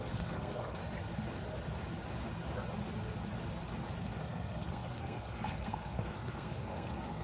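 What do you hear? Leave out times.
A cricket chirping: a high, evenly pulsed trill repeating steadily.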